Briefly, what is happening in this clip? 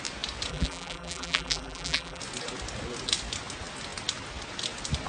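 Scattered light crackles and sharp ticks at irregular intervals over a steady outdoor hiss.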